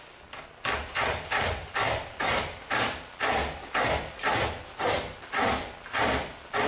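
Fleshing knife pushed in quick repeated strokes along a raccoon hide on a fleshing beam, scraping off the fat. There are about two strokes a second, a dozen or more, starting just over half a second in.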